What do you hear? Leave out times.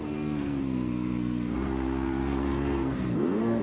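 A 2021 Yamaha YZ250F's four-stroke single-cylinder engine under hard riding, revving up and dropping off over and over as the throttle is opened and closed around a motocross track.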